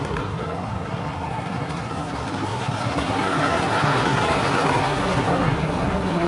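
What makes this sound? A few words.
tractor engine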